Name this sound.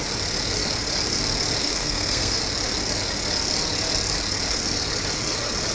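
electric bicycle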